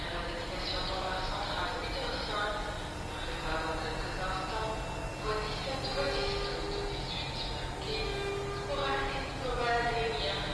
Bruxelles, gare du Midi, Voie 3 / brussels, Midi Station, platform 3. A symphony for trains and a lady speaking in the microphone.